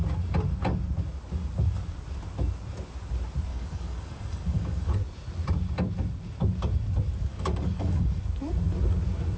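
Needle-nose pliers and a plastic grille retaining clip clicking and knocking at scattered moments as the clip is squeezed and worked loose, over a heavy low rumble of wind buffeting the microphone.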